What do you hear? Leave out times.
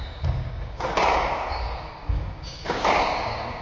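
Squash rally.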